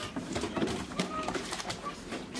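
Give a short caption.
Children's voices in the background, short calls and chatter at play, with a few sharp knocks.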